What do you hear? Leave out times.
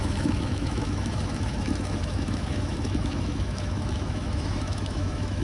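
Fruit grinding and piston press machine running with a steady low motor hum.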